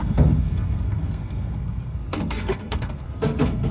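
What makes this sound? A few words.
steel container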